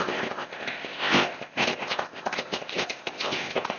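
Bags of dry cat food crinkling and rustling as they are handled and moved, a dense run of irregular crackles.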